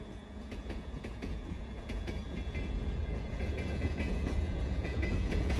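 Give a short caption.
Freight wagons rolling past on jointed track.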